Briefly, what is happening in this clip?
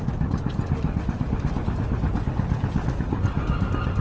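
A boat engine idling with a low, rhythmic chugging.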